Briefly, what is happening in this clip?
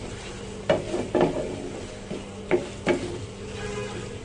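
Fried onions and ginger-garlic paste sizzling in hot oil in a nonstick pan, with a spatula scraping and knocking against the pan in irregular strokes as the paste is stirred and sautéed.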